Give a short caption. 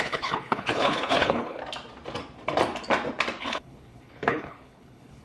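Cardboard box of an LED tree topper being opened and handled.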